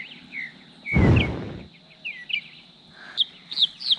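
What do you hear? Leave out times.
Small birds chirping in a run of short, quick, downward-sliding calls over a faint steady high whine.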